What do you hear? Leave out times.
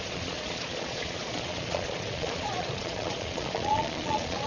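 Rainwater from a gutter outlet pouring and trickling down a bundle of five galvanized rain chains in a storm, a steady running-water sound with small splashes and drips.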